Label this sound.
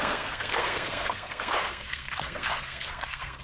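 water splashing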